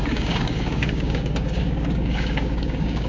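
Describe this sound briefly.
Motorized fishing boat's engine running steadily at sea, with wind rumbling on the microphone and water noise.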